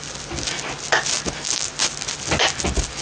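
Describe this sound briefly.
Clap push-ups on carpet.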